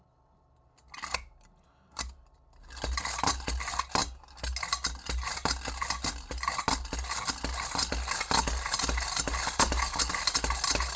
Sound effects > Objects / House appliances
TOYMech-Blue Snowball Microphone, CU Top, Spiral Plunger, Push, Spinning Nicholas Judy TDC
A spinning top spiral plunger pushing then spins freely.